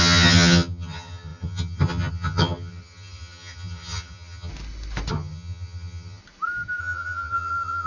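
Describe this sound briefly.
DeWalt 20V cordless drill running in several bursts, its bit working into a sheet-metal mounting plate.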